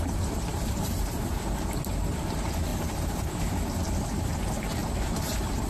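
Cassava-coconut cakes deep-frying in hot oil: a steady sizzle with small crackles, and one sharp click about one and a half seconds in.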